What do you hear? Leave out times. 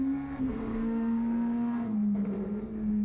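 Peugeot 208 R2 rally car's 1.6-litre four-cylinder engine at full stage pace, heard from inside the cockpit.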